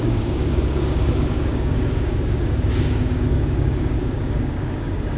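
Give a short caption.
Scania R truck's diesel engine idling, heard from inside the cab.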